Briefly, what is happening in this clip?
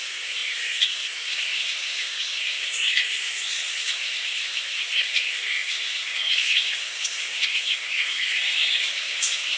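Many birds chirping and calling at once: a dense, continuous chorus of short chirps, whistles and quick sweeps over a steady hiss.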